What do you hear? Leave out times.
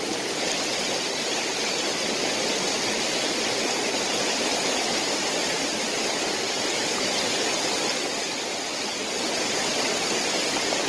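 Fast mountain stream rushing over rocks, a steady, unbroken wash of water noise.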